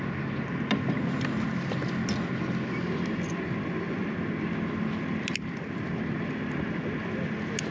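Boat motor running steadily with a low hum, while a few sharp clicks and knocks sound over it, the loudest about halfway through.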